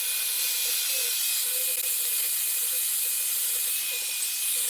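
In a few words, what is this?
angle grinder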